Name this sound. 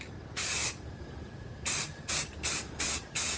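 spray paint can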